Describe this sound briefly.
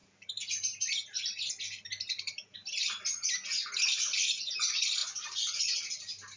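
Lovebirds chattering: rapid, high-pitched chirps and squawks in near-continuous bursts with brief pauses.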